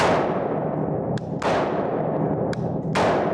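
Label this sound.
rifle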